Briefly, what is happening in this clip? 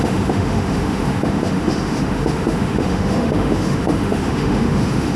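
Marker pen writing on a whiteboard: faint, irregular short strokes and ticks as a line of text is written.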